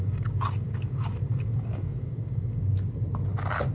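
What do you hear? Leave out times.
Powdery ice crunching and crackling as gloved hands squeeze and crumble a block of it, in many small sharp crunches with a few louder ones.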